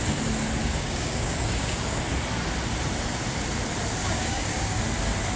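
Steady hum of city street traffic, a low even rumble with no distinct events.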